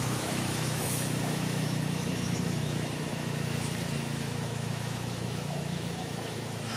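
Low steady hum of a distant engine, slowly fading toward the end, over faint outdoor background hiss.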